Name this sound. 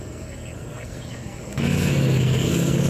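engine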